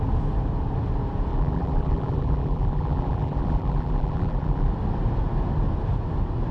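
Cabin sound of a Škoda Kodiaq's 2.0 TDI four-cylinder turbodiesel pulling under full throttle at about 160–180 km/h: a steady heavy drone with wind and road noise. The automatic gearbox shifts up from fifth to sixth partway through.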